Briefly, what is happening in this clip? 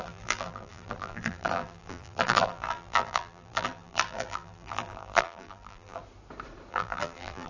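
Irregular clicking and small knocks of a hand screwdriver driving a screw into a hoverboard's plastic shell, with hands handling the shell.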